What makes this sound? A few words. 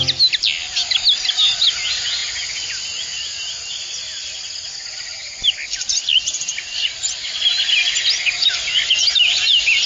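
bird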